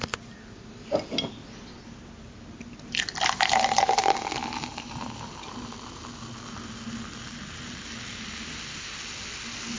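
Carbonated homemade apple cider poured from a swing-top bottle into a glass. After a few light clicks, the pour starts with a splashy rush about three seconds in, then settles into a steady fizzing hiss as a thick head of foam rises.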